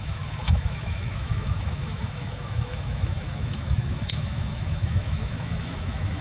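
Outdoor forest ambience: a steady high-pitched insect drone over a low rumble, with scattered faint clicks and a short high chirp about four seconds in.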